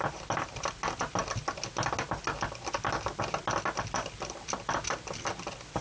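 Irregular small metallic clicks and taps, several a second, as the parts of a manual brake pipe flaring tool and a copper brake pipe are handled and fiddled with by hand.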